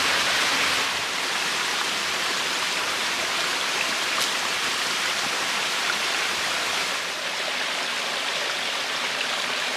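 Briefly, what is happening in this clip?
Shallow rocky stream running, a steady rush of water.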